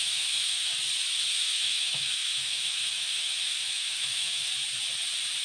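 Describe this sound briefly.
Hot oil sizzling with a steady loud hiss as chopped onions and spices fry in a steel wok, stirred with a spatula. The sizzle starts suddenly and stays steady.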